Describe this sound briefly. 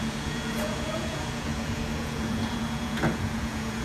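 A steady mechanical hum of room tone.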